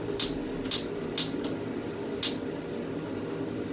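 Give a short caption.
Scissors snipping through long wet hair.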